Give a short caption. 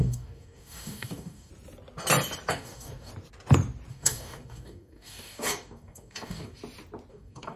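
Metal tyre lever clinking and knocking against the rim of an electric scooter's hub-motor wheel as the tyre is prised off. The knocks come in irregular groups.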